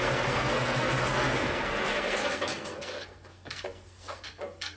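A machine runs steadily with a low hum, then stops about one and a half to two and a half seconds in. It is followed by a series of sharp metallic clicks and knocks.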